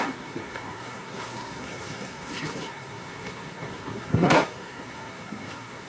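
Kitchen clatter: a quick run of knocks just at the start and one heavier clunk about four and a half seconds in, over a steady hiss.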